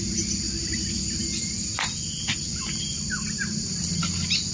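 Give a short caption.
Steady, high-pitched drone of insects.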